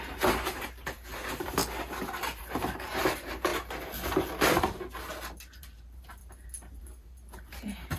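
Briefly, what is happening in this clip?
A cardboard shipping box being opened and handled: flaps rustling and scraping.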